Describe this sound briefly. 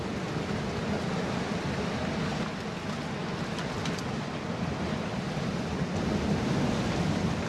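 Ocean surf breaking and washing against a boulder rock wall, a steady rushing noise that swells and eases slightly, with wind buffeting the microphone.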